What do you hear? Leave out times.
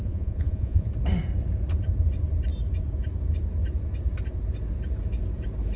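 Steady low rumble of a moving car heard from inside the cabin.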